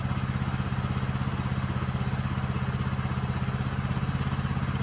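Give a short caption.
Woodland Mills HM130MAX Woodlander portable sawmill's gas engine idling steadily, with no cut being made.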